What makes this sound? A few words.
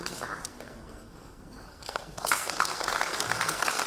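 crowd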